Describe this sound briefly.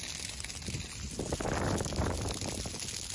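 Dry prairie grass crackling and popping as a low line of flames burns through it, a dense steady patter of small snaps.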